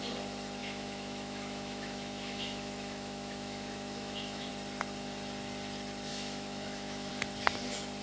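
Steady electric hum of an aquarium filter motor, picked up by a camera inside the tank, with a few sharp clicks in the second half.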